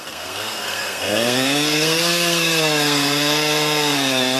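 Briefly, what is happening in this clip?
Stihl MS 261 C two-stroke chainsaw running at full throttle while cutting through logs, its engine held at a steady pitch under load in the cut. The revs dip and climb back several times as the saw comes out of one cut and goes into the next.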